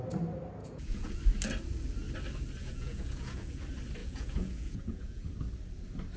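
From about a second in, meat sizzling over charcoal on a barbecue grill: a steady hiss with scattered small pops.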